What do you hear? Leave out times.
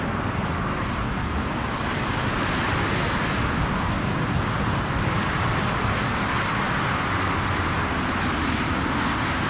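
Boeing 747 freighter's four jet engines at takeoff power during its takeoff roll.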